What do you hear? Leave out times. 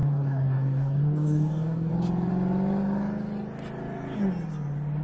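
Car engine accelerating.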